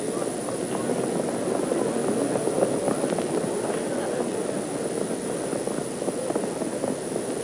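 Racetrack sound during a harness-race post parade: hoofbeats of harness horses on the track under a steady hubbub of crowd noise.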